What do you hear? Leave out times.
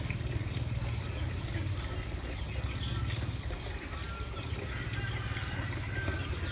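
Steady high-pitched drone of insects.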